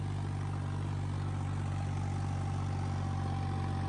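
John Deere tractor's three-cylinder diesel engine running at a steady speed, heard from the driver's seat, with a faint steady whine over it.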